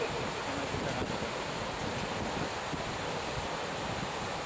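Sea surf breaking and washing over boulders at the water's edge, a steady, unbroken rush of water.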